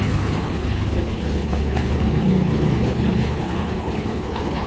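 Steady low machine hum with no change in pitch.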